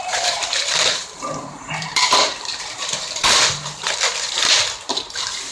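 Plastic packaging, a black courier mailer bag and a clear plastic bag, being torn open and crumpled by hand: irregular sharp crackles and rips, the loudest about three seconds in.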